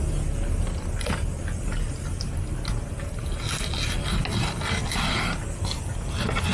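Large kitchen knife slicing through a raw lamb joint on a wooden cutting board: short, wet, rasping cutting strokes from about halfway, with a few sharp knocks on the board, the first about one and a half seconds in.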